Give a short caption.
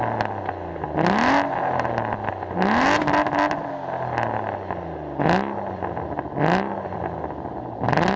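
Aston Martin DBS's 5.9-litre V12 heard at its exhaust tailpipe, just started: the revs flare and settle to a steady idle.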